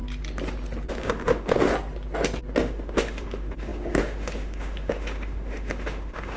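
A taped cardboard parcel being cut and torn open with a utility knife and by hand: scraping, tape and cardboard tearing, and sharp clicks, with a stretch of crinkling near the end as the flaps come open.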